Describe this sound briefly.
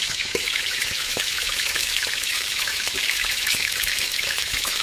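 French fries deep-frying in hot oil: a steady, dense sizzle full of fine crackles.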